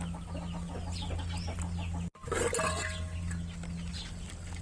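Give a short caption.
Hens clucking on and off, with small birds chirping in the background and a low steady hum underneath.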